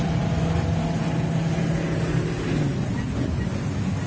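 Motorcycle engines running loud and steady as a group of motorcycles rides. One steady low engine note stands out and stops about two and a half seconds in.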